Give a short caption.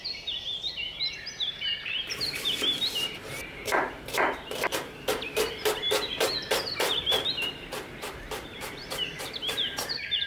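Birds chirping faintly in the background throughout.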